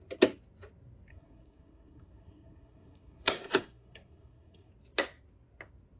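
Sharp metallic clicks and taps, about six spread out in pairs and singles, as the tension spring on a Honda mower's blade clutch is pried and unhooked from its bracket with a hand tool.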